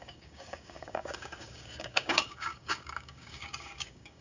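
Small blue pieces tipped out of a plastic candy-shaped case onto slime, rattling and clattering as a run of clicks. The clicks are loudest about two seconds in and stop about four seconds in.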